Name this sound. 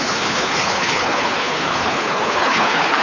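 fan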